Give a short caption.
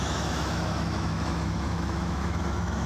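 Highway traffic: a steady line of cars and pickups passing close by one after another, with tyre noise on the wet road over a steady low engine hum.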